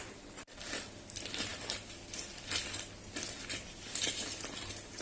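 A lemon half being twisted and pressed by hand on a reamer-style lemon juicer: faint, irregular squelching and scraping of rind and pulp against the ridges. The sound cuts out briefly just under a second in.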